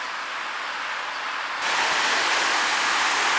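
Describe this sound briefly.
Freight train of tank wagons and boxcars rolling slowly past, a steady rushing noise with no clear wheel rhythm.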